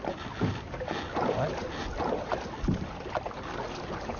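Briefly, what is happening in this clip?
Canoe paddling.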